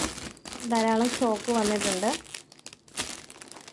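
Clear plastic film wrapped around folded cotton fabric crinkling as it is handled, in two spells: in the first second, and again from about two and a half seconds in.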